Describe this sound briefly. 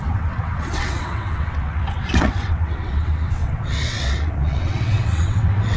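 A person breathing heavily through the nose in short sniffs and snorts.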